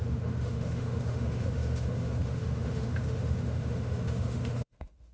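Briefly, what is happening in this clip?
Oil sizzling and crackling steadily around battered corn fritters frying in a pan, over a steady low hum.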